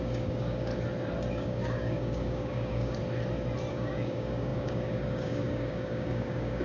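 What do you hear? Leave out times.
Crisp crunches and clicks of someone chewing firm green mango slices, scattered irregularly, over a steady electrical hum with one constant tone.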